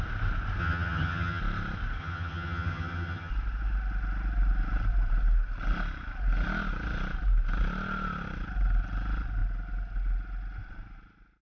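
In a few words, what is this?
motorcycle engine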